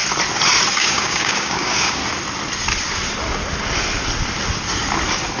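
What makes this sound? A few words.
ice skates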